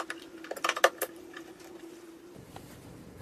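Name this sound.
power switch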